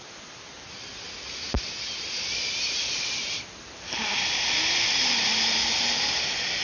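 A person breathing deeply while lying at rest: a slow inhale, a short pause, then a longer exhale. There is one sharp click about one and a half seconds in.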